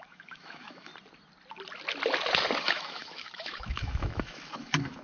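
Hooked black bass thrashing and splashing at the surface beside the boat, starting about one and a half seconds in. It is followed by low thuds and a sharp knock near the end.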